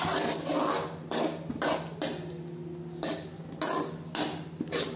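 Steel spoon stirring a wet masala gravy in a metal kadai, scraping and knocking against the pan about every half second.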